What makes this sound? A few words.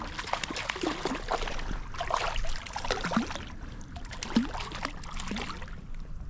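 splashing fish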